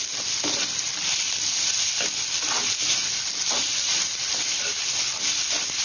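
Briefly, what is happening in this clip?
Chopped onions sizzling in hot oil in a non-stick kadai as they are sautéed, with a spatula stirring and scraping the pan at irregular intervals.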